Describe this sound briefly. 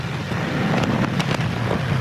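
A car driving at speed, with wind and road noise rushing and crackling on the phone's microphone.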